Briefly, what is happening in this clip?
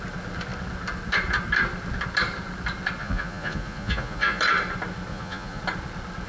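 Padlock and barred steel gate being handled: a string of metallic clicks and knocks.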